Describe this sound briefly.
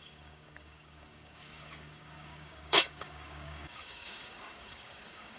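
Pot of soup boiling hard over a wood fire.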